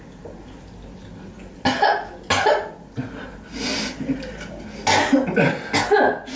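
A person coughing in several harsh bouts, starting about one and a half seconds in: coughing from the burn of very spicy fried chicken.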